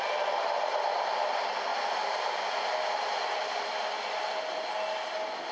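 Container wagons of an intermodal freight train rolling past on the rails: a steady rumble of wheels on track that fades near the end as the last wagons pull away.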